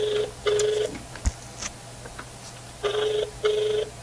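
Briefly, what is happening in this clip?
Telephone ringback tone of a call ringing out.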